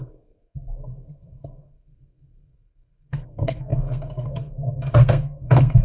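Handling noise from a hand-held camera: faint rubbing and a few small clicks, a short lull, then a quick string of clicks and knocks, the loudest two about four and a half and five and a half seconds in.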